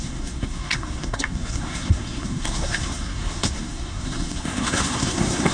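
Scattered soft clicks and knocks of a fishing rod and reel being handled while a whitefish is brought up through the ice hole, with a single low thump about one and a half seconds in. Near the end, water splashes as the fish is lifted out of the hole.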